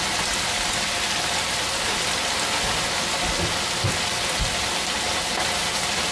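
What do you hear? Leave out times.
Green beans stir-frying in a wok, sizzling steadily.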